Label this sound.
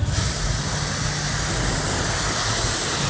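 spray gun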